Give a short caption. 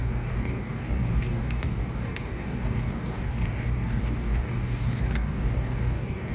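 A cat chewing dry kibble: scattered small crunches and clicks over a steady low background rumble.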